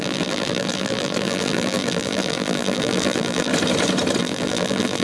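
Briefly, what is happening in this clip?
Miniature Wilesco toy machine shop running under steam from a D-20 steam engine: belts, pulleys, shafting and a small press turning together in a steady, fast mechanical clatter.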